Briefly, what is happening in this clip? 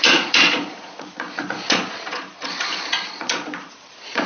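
Hand handling of a small metal jig and wooden dowels on a drill press table: scattered light clicks and knocks.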